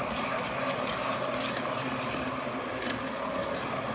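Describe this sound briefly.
Hand-held immersion (stick) blender running in a steel pot of cooked pumpkin soup, pureeing it smooth.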